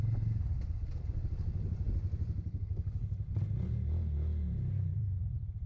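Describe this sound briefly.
Motorcycle engine running steadily while under way.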